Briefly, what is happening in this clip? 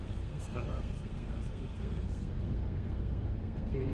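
Coach bus diesel engine idling, heard from inside the cabin: a steady low hum with a fast, even pulse. Passengers talk faintly in the background.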